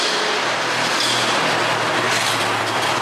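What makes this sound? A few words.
vehicle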